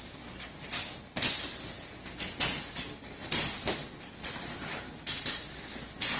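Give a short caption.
Flat finish mop sliding over a hard floor as floor finish is spread.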